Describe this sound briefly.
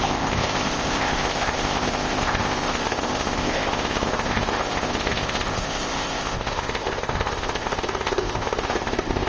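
Navy Seahawk helicopter close by, its rotors and twin turbine engines running as it hovers over and settles onto a ship's flight deck: a steady, loud noise whose tone shifts abruptly a few times.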